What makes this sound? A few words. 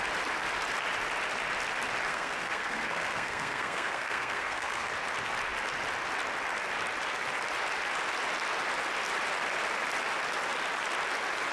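audience applause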